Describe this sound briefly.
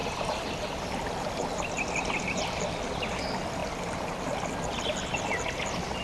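Kükü river water flowing steadily, a continuous even rush.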